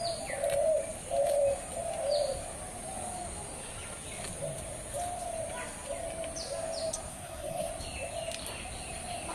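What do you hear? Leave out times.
Doves cooing over and over in a low, warbling call, with short high chirps from small birds now and then.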